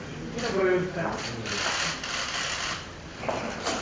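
Indistinct voices in the room, a brief spoken sound about a second in, followed by scratchy rustling noises and two sharp clicks near the end.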